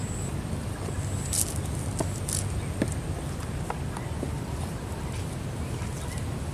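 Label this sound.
outdoor ambience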